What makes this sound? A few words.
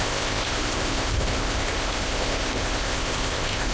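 rain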